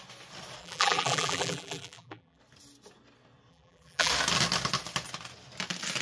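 Quarters clattering in a coin pusher machine: coins dropping and jangling onto the metal playfield and sliding shelf. A loud spell of clatter comes about a second in, a quieter lull follows, and another loud spell starts about four seconds in.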